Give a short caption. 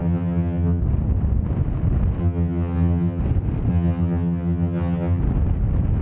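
Wind from paraglider flight buffeting the camera microphone: a loud, steady, deep wind noise.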